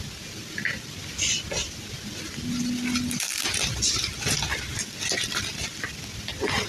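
Fabric of a doll dress rustling and plastic dolls clicking lightly as they are handled, in scattered short bursts, loudest a little past halfway and again near the end. A brief low hum sounds about two and a half seconds in.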